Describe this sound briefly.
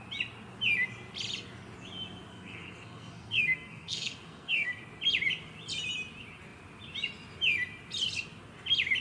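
American robin calling.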